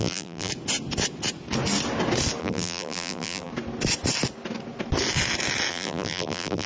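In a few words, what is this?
hammer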